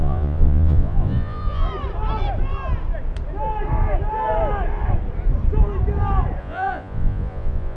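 Several voices shouting short calls across a rugby sevens pitch during open play, overlapping from about a second in, over a steady low rumble.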